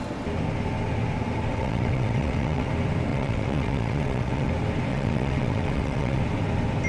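John Deere T670i combine harvester running while cutting barley, a steady machine drone heard inside the cab. A thin high tone comes in near the end.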